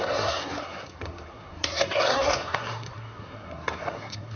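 A metal spoon stirring a thick curd gravy in a metal pot, scraping along the pot in two long strokes, each about a second, with a few light clicks of spoon on metal. A steady low hum runs underneath.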